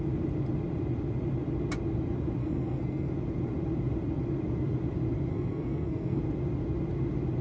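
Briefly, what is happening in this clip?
Boeing 737-800 cabin noise heard from a seat beside the wing during descent: its CFM56-7B turbofan engines and the airflow make a steady low drone.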